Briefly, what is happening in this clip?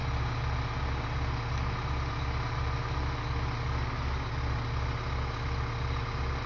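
Mobile crane's diesel engine idling steadily, a low, regular throb.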